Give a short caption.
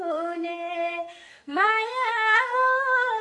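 A woman singing unaccompanied, holding long, wavering notes with no clear words.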